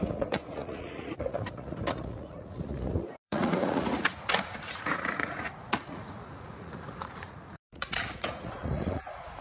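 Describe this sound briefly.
Skateboard wheels rolling on concrete and asphalt, with many sharp clacks from the board popping, hitting ledges and landing.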